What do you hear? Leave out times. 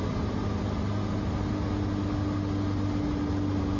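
Honda K20A2 2.0-litre four-cylinder engine in a Lotus Elise, heard from inside the cabin while cruising at a steady speed.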